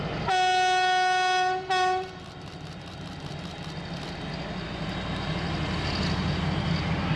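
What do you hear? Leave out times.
DR class 119 diesel-hydraulic locomotive running toward the microphone, the drone of its twin diesel engines and wheels growing steadily louder.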